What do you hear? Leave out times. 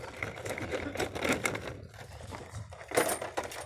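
A run of light clicks and metallic clinks: packaged store merchandise knocking and sliding on metal pegboard hooks as it is handled.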